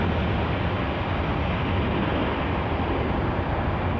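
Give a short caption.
Boeing 737-800's CFM56 jet engines running as the airliner rolls along the runway.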